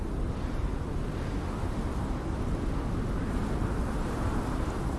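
Blizzard wind blowing steadily with the rush of wind-driven snow, swelling a little about a second in.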